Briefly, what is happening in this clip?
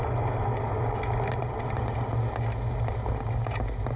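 Steady wind and rolling noise from a bicycle ride on asphalt, picked up by a handlebar-mounted GoPro Hero 4: a continuous low rumble with no breaks.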